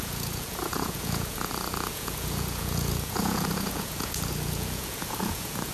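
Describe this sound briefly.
Domestic cat purring steadily, close to the microphone.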